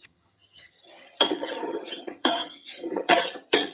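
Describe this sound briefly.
Spoon scraping and knocking against a stainless steel pan, stirring and chopping up a sautéing tomato and paneer mixture.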